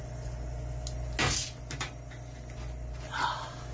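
A screwdriver prying at the rust-seized rotor of a freezer's evaporator fan motor to free it: one sharp metallic click about one and a half seconds in, with a few lighter ticks around it, over a steady low hum from the powered unit.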